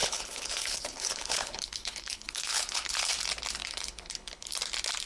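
Shiny plastic foil blind bag crinkling as it is pulled out of a cardboard box and squeezed in the hands: a dense, irregular crackle.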